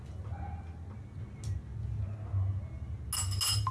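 A short clink about three and a half seconds in, over a steady low hum with a few faint ticks.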